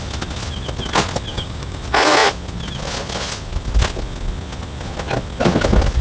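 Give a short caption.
24-volt cordless chainsaw cutting small limbs in two short bursts.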